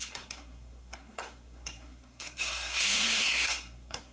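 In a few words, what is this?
cordless drill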